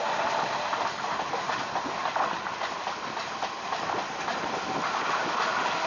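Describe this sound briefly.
Renfe Talgo passenger trainset running past, its wheels clattering over the track with a steady whine over the top.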